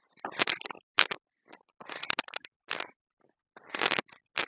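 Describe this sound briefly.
Footsteps crunching through dry grass as a person climbs a slope.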